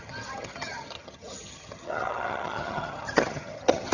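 Foam sword strikes: sharp slaps as the padded swords hit, once at the start and twice close together near the end, the loudest sounds here. Voices carry through the big hall in between.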